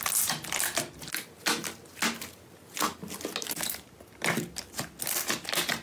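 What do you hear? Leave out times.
Hands squishing slime.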